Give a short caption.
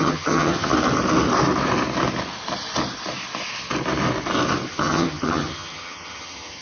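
Numatic Hetty cylinder vacuum cleaner running, its steel wand sucking up small squares of card from a plastic basket: a steady suction hiss broken by irregular bursts of rattling as the pieces clatter up the tube.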